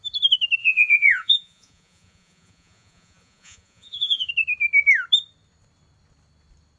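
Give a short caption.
Male common iora singing its call to a female.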